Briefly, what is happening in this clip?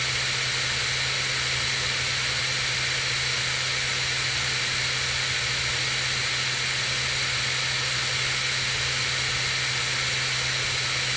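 Cirrus SR22's six-cylinder piston engine and propeller droning steadily in flight, under a constant hiss of rushing air.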